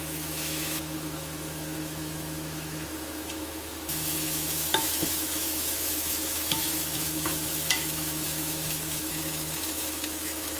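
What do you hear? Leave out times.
Food sizzling as it fries in a pan, with scattered light clicks of a utensil against the pan.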